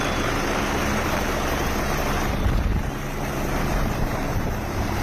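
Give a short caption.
Light helicopter coming in to land and settling on its skids, its rotor and engine running loud and steady throughout.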